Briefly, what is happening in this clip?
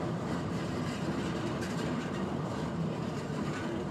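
Toei 5500 series electric train running past at close range.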